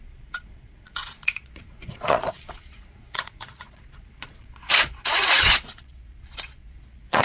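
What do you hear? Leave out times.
Scattered metallic clicks and clinks, with a few longer scrapes, as a broken electrical receptacle and its wires are handled and pulled out of a metal wall box.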